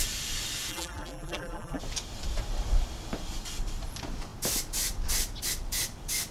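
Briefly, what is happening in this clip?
Airbrush running on compressed air.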